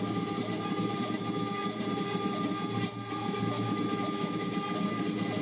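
CNC router spindle running at high speed with a thin end mill cutting into wood: a steady high whine over a constant grinding rush, with one brief click about three seconds in.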